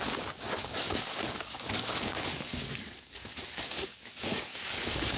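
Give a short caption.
Leaves, vines and twigs rustling and crackling irregularly as someone pushes through dense undergrowth by hand, with footsteps in leaf litter.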